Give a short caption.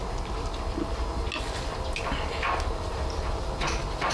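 A person eating noodle soup: a soft slurp of noodles.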